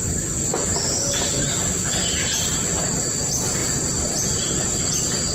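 Insects droning steadily at a high pitch, with a short chirp repeating about once a second and a single click just under half a second in.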